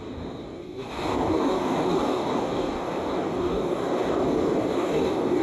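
Ocean surf on a sandy beach: a steady wash of water, quieter at first, then a wave breaks about half a second in and its foam rushes in loudly.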